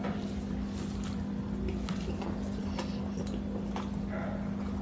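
Close-up eating sounds: chewing and mouth clicks, with fingers mixing rice and curry on a plate, as scattered short, sharp clicks over a steady low hum.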